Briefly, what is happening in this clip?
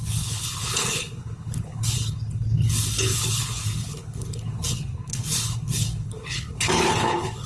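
Dry vermicelli being tipped from a steel pan into an aluminium pot of boiling water.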